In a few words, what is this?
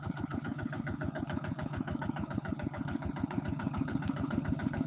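tractor engine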